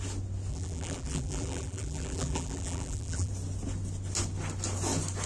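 Fleece and plush fabric rustling and rubbing as a foam slab is pushed into a fabric pocket and the cover is smoothed down by hand. There is a series of soft brushing strokes, a few louder ones a little past the middle, over a low steady hum.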